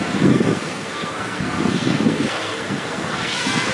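Outdoor street ambience: a steady hiss of passing traffic with a faint murmur of voices.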